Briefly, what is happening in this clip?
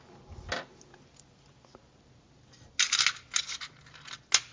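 Small metal parts being handled and fitted on an aluminium motorcycle crankcase: scattered clicks and taps.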